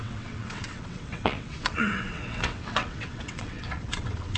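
Scattered small clicks and knocks, with a couple of short squeaks, from hands working the plastic quick-disconnect fitting on a transmission cooler line, squeezing its release clips to pull the line off.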